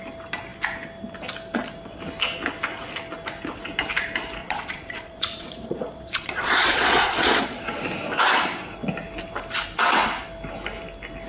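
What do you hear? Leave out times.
Mukbang eating sounds: noodles slurped up in several long, loud pulls.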